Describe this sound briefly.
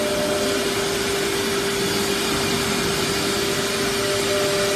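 Holztek HT-R4F four-head CNC nesting router running in a test cut.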